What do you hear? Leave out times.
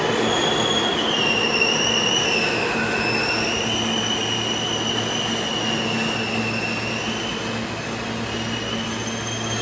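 NYC Subway R160A-1 train running, its wheels squealing with a high tone that wavers up and down in pitch over steady rumbling running noise and a low hum.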